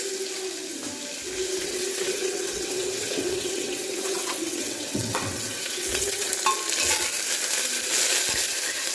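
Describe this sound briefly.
Sliced onions sizzling in hot oil in an aluminium pressure cooker, a steady hiss that starts suddenly as they drop into the oil.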